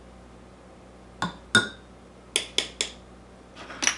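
Metal measuring spoon clinking against glass kitchenware while cornstarch is measured out: two sharp clinks about one and a half seconds in, three quicker ones a second later, then a soft scrape near the end.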